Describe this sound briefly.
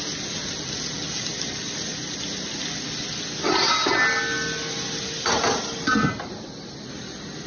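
Diced carrots frying and sizzling in oil with garlic and onions in a wok, stirred with a spatula.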